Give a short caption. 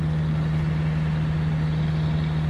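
Engine of heavy site equipment running steadily.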